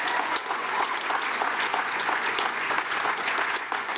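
Large crowd applauding, many hands clapping steadily.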